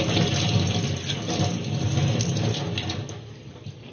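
Kitchen tap running, the stream splashing over a hand and into a stainless steel sink; the sound dies away near the end as the water stops.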